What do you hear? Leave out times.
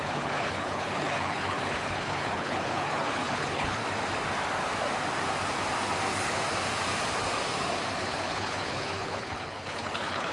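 Steady wash of water and wind with a low engine drone underneath, from a harbour tugboat under way at speed.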